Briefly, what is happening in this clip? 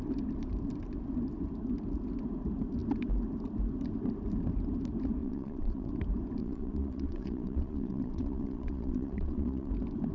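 Muffled, steady rumbling water noise picked up by an underwater camera in its waterproof housing.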